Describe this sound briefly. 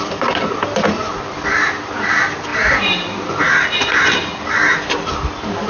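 Scattered knocks and metallic clicks of a washing machine motor being handled and turned over on a wooden table.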